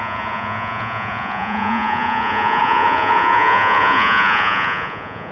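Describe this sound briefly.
Motor vehicle engine accelerating hard.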